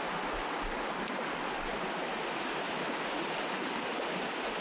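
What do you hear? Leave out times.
Steady rush of a trout stream's flowing water, an even wash of noise with no change.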